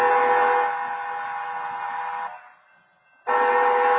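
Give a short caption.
Union Pacific locomotive air horn sounding two long blasts of the long-long-short-long grade-crossing signal.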